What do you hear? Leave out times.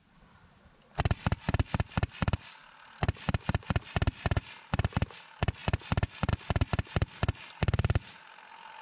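A scale 20 mm auto cannon firing full auto.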